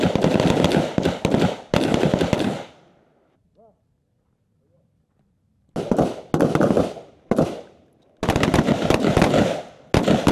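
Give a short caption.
Gunfire from a firing line of M16A4 service rifles (5.56 mm), many shots in quick, overlapping succession.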